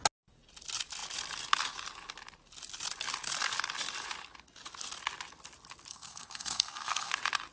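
Knife cutting through a dry bar of soap: dense crackly, crunchy scraping with many small clicks, in about three long strokes.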